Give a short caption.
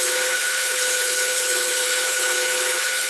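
Scroll saw running, its blade cutting thin wood.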